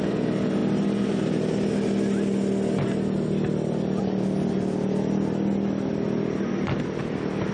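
Steady engine drone at a constant pitch, with two sharp firework bangs about four seconds apart.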